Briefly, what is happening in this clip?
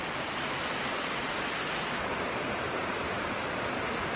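Steady rushing noise with no distinct events.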